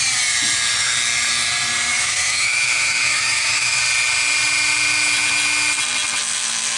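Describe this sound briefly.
Dremel rotary tool whining at high speed as it cuts into a plastic valance.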